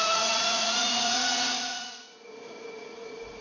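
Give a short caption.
Hand-held rotary grinder running steadily against the steel top edge of a MAN B&W two-stroke engine's cylinder liner, grinding off the wear ridge, with a high whine over a hiss.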